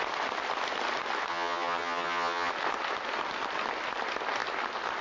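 Large seated audience applauding, many hands clapping together in a dense, even patter that eases slightly toward the end.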